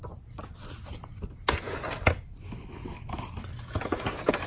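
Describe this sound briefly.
Paper rustling as a folded VHS paper insert is opened and flipped through.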